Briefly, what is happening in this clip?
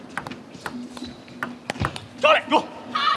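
Table tennis ball clicking sharply off the bats and table during serve and rally.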